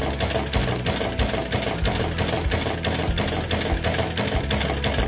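Bourbouze-type electromagnetic motor running: a fast, even mechanical clatter as its contacts make and break and the coil armatures pull in turn, over a low steady hum.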